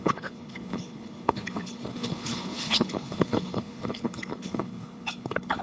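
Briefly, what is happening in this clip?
A man breathing hard and sniffing with wet mouth clicks and lip smacks while his mouth burns from a super-hot pepper.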